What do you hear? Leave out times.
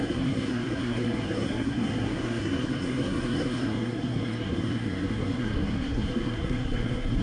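Cabbing machine's diamond wheel running under a water drip, smoothing the edge of a dichroic glass cabochon held on a dop stick: a steady motor hum with a high grinding hiss.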